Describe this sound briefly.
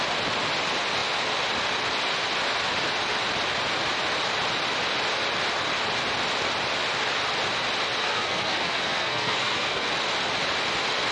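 Steady rush of wind noise on the camera microphone of a Yamaha MT-09 Tracer motorcycle riding at road speed, with a faint low hum beneath it.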